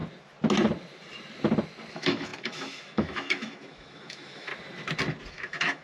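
Irregular clicks, taps and knocks of hands working inside the metal case of a CCTV network video recorder, unplugging the cables from the hard drive with a screwdriver in hand. There is a cluster of knocks about half a second in and a sharp click a little after that.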